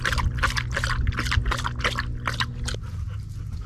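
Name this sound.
dog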